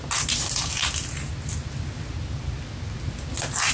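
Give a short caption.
Clear slime packed with foam beads being pressed and poked with fingertips, giving short crunchy crackles in irregular clusters.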